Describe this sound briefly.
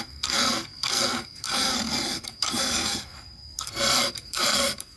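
Round chainsaw file rasping across the steel cutter teeth of a saw chain as it is sharpened by hand.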